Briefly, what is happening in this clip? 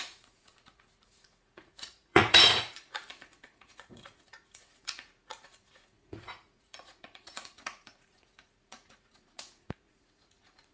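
Clicks, clinks and rattles of a Parkside PSTK 800 A1 jigsaw being handled and a metal saw blade being fitted into its blade holder.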